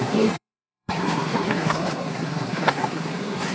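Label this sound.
background noise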